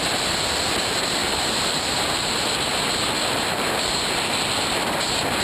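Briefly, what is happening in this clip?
Steady rush of airflow and propeller noise on board an FPV Raptor RC plane in flight, heard through its onboard camera's microphone.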